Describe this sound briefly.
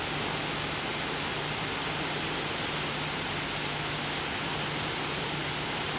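Steady running noise of circular sock-knitting machines in a knitting mill: a dense, even hiss with a low hum underneath.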